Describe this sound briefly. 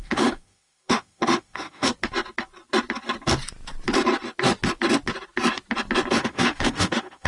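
Ballpoint pen writing.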